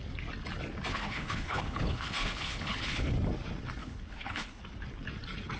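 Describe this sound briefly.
Mountain bike riding fast down a dirt trail, heard from a bike-mounted action camera: tyres rolling over dirt and leaves with a steady rumble, and irregular knocks and rattles from the bike over bumps.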